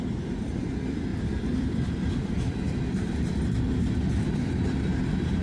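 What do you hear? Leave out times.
Long CSX manifest freight train rolling past: the steady rumble of freight car wheels on the rails.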